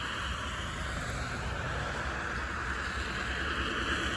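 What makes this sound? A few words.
diesel locomotive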